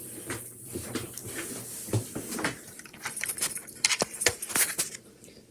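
Handling noise from a camera being moved and repositioned with a hand over it: scattered clicks, knocks and rubbing against the microphone, with a knock at the start.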